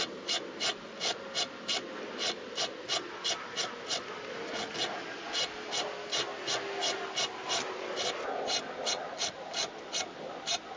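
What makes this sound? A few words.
saw file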